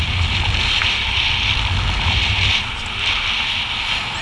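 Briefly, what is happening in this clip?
Paragliding variometer beeping repeatedly.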